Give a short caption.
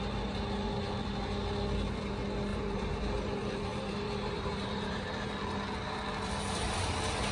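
Feeler FTL-618 tool room lathe running under power: a steady motor and gearhead hum with a constant low tone.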